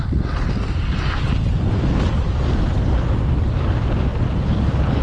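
Wind buffeting the microphone of a rider-mounted camera as a mountain bike rolls fast down a dirt trail, with a steady low rumble from the tyres on the loose dirt.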